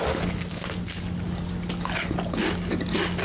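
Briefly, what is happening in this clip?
Close-miked eating sounds: wet chewing and mouth smacks on soft cream cake, with crunchy bites and clicks and scrapes of a spoon against a plastic cake tray.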